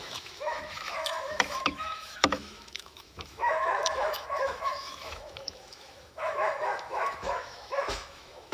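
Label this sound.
dog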